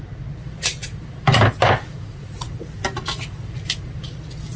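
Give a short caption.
Paper and card being handled as a glued shaker-card panel is lifted off its base.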